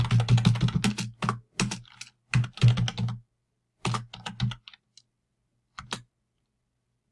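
Typing on a computer keyboard: a quick run of keystrokes lasting about four seconds, a few more about a second later, and a last key press about six seconds in.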